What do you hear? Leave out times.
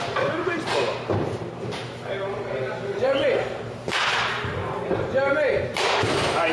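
Baseball batting practice in a cage.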